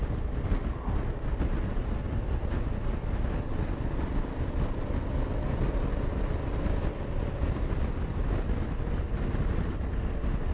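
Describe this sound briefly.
Honda Africa Twin's parallel-twin engine running at road speed under heavy wind rush over the microphone.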